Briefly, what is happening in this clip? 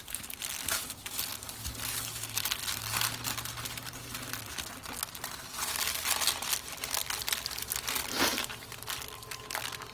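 Two sheets of heavy-duty aluminium foil crinkling and crackling steadily as they are folded and crimped by hand into a packet around a rack of pork ribs.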